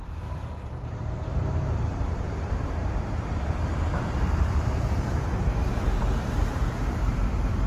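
Street traffic: a low rumble of passing vehicles that builds toward the middle and fades near the end.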